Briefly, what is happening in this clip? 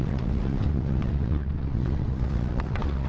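Wind buffeting the microphone of a helmet camera on a fast ski descent, a steady low rumble.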